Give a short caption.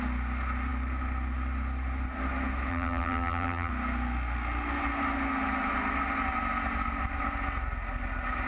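Jet boat engine running hard at speed, its pitch rising and falling as the boat works through shallow rapids, over rushing water.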